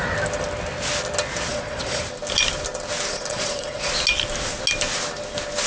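A faint trickle of tap water fades out at the start. Then come three sharp clinks of a drinking glass: the loudest about two and a half seconds in, and two more about a second and a half and two seconds later.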